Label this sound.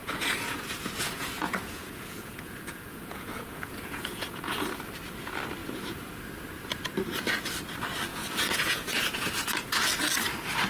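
cardboard box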